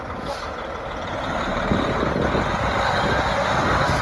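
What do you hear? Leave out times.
The diesel engine of a 1999 Navistar Eagle semi truck running as the truck drives through a yard, growing louder and quieter in stretches as it pulls away and eases off.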